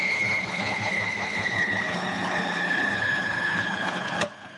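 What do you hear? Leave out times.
Compact Cook Elite kitchen robot's motor spinning its grating disc as cabbage and leek are pressed down the feed tube.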